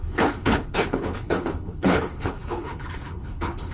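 Plastic containers and supplies knocking and clattering as they are set down and moved about on a rolling utility cart: a quick run of sharp knocks in the first two and a half seconds, then quieter rummaging.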